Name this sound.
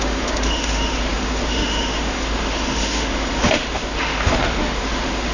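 heat press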